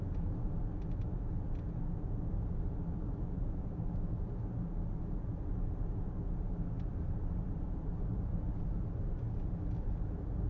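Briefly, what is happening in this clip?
In-cabin sound of a Volvo XC90 D5's four-cylinder twin-turbo diesel accelerating.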